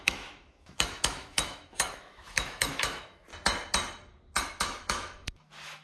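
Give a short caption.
Copper hammer tapping a nylon block to drive a new wheel-bearing outer race into a Toyota Land Cruiser front hub.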